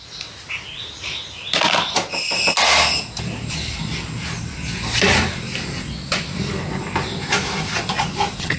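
Hard plastic watering-can parts being handled: a few sharp knocks and clunks, the loudest about two and a half seconds in, over a low steady hum.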